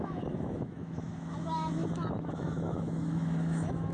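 A steady low engine hum that grows stronger about a second in, with faint voices and wind in the background.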